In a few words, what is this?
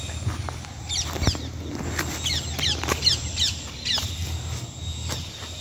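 bird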